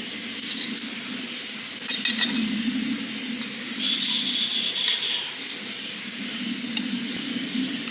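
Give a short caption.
Crickets and other night insects chirring steadily in a high, unbroken tone. Over them come scattered sharp clinks of snail shells and utensils against a steel pot.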